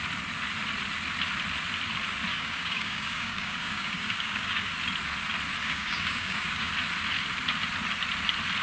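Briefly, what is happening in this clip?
ROPA Maus 5 sugar beet cleaner-loader working steadily: a low diesel engine drone under a continuous rattle of beets tumbling through the cleaning rollers and up the conveyor into the truck, dotted with many small knocks.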